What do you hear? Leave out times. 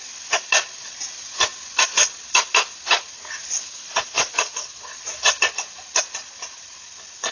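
A spatula stirring and scraping tomato masala in a metal kadhai.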